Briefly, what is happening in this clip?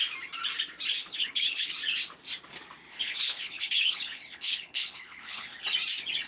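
A mixed flock of small cage birds chirping nonstop in a dense, high chatter, with wings fluttering.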